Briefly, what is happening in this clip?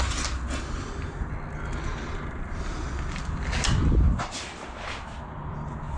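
Caulking gun being squeezed to lay a bead of silicone along a wall-floor joint: irregular clicks and creaks from the trigger and plunger, with a few louder knocks, over a low steady rumble.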